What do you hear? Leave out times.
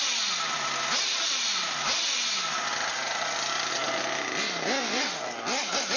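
1/8-scale Kyosho MP9 TKI3 nitro buggy's small glow engine running on a stand.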